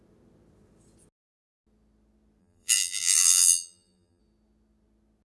Sound effects > Objects / House appliances
silverware knife light sword shing sounds Heaven feel 10192025
raw recording of silverware knives slide against each other. Create this movie quality sword slide sound.